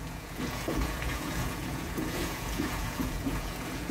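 A tomato and onion sauce sizzling steadily as it fries in a frying pan. There are a few faint light scrapes as a wooden spatula stirs it near the end.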